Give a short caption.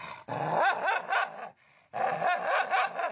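Two dogs snarling, growling and barking at each other in a string of loud bursts with brief breaks, the pitch wavering within each burst.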